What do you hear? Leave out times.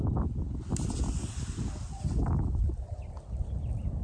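Wind gusting on the microphone in irregular low buffets, with small birds chirping now and then.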